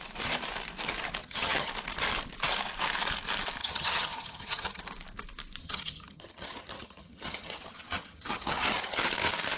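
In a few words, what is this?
plastic packaging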